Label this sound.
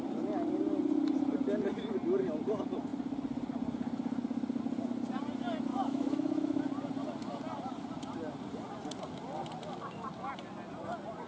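kite hummer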